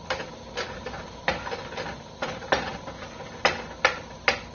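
Kitchen utensil clinking and tapping against cookware, about ten sharp clinks at an uneven pace of roughly two a second, some with a short metallic ring.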